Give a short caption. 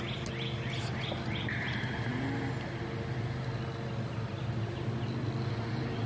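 A steady low machine hum.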